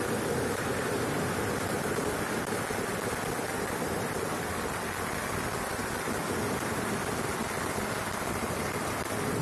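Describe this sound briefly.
A continuous barrage of ground-fired firecrackers going off in very rapid succession, the bangs running together into one steady, loud rumble that swells at times.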